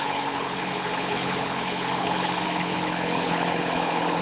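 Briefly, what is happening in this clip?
2009 Dodge Avenger's 2.4-litre four-cylinder engine idling steadily just after being started, with the electric secondary air injection pump running alongside it and a steady whine over the idle.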